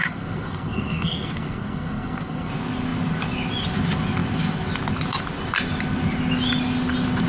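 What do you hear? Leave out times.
Scattered sharp clicks and light taps of small metal and plastic parts as gloved hands fit the white ignition points cover onto a small engine's crankcase. A steady low hum runs underneath.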